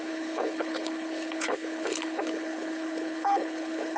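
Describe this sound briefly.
Hot air rework gun blowing with a steady hum while it heats a transistor off a motherboard to desolder it, with scattered clicks and taps of handling.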